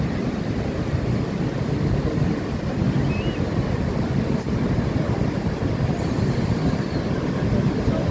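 Wind on the microphone, a steady low gusting noise, over the wash of sea surf.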